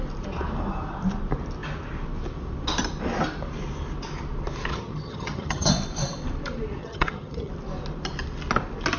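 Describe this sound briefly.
Metal chopsticks and spoons clicking and scraping against heavy black soup pots and small ceramic dishes while two people eat, in short, scattered clinks.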